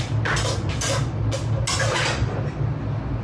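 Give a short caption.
Kitchen clatter: a string of sharp knocks and clinks of dishes, utensils and cupboard doors on a tiled counter.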